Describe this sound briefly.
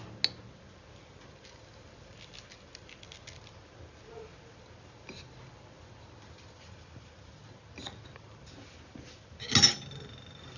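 Scattered clinks, taps and knocks of a spoon, spice containers and a bowl handled on a metal tray.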